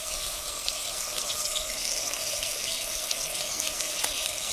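A steady hissing noise with faint scattered crackles.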